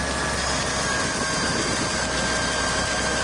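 Fire engine's diesel engine running steadily, a low hum with a thin steady whine over a broad rushing noise.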